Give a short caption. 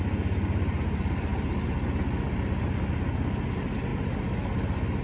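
Harbor Freight Predator 22 HP V-twin engine on a Mud-Skipper long-tail mud motor running steadily under way, a fast, even low pulsing with no change in revs. The engine is still being broken in and runs smoothly.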